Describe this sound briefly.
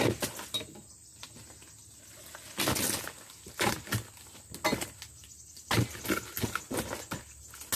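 Oil palm fronds being cut off with a dodos, a chisel blade on a pole.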